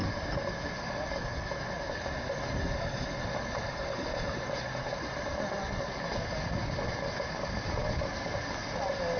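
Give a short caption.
Steady hiss of steam escaping from a standing one-third-size 15-inch gauge 4-6-2 Pacific steam locomotive.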